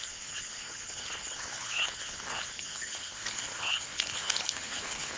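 Jungle ambience: frogs giving short croaking calls every second or two over a steady high insect drone. Scattered sharp clicks and crackles, the loudest about two-thirds of the way through.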